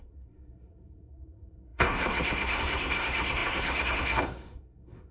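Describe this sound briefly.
Starter motor of a Zastava 1100p cranking the engine in two tries.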